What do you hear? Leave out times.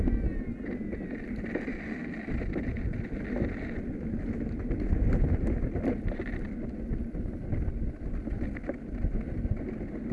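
Onboard a gravity-powered soapbox cart rolling downhill with no engine: wind buffeting the microphone over a steady rumble of the wheels on the asphalt.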